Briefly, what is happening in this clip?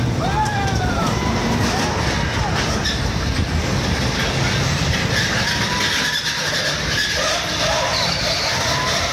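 Small steel family roller coaster car running around its track, giving a steady low rolling noise from its wheels on the steel rails.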